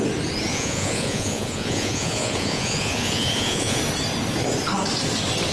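Several electric radio-controlled touring cars running laps on an indoor carpet track, their motors whining in overlapping tones that rise and fall in pitch as the cars accelerate and brake. A sharp click sounds right at the start.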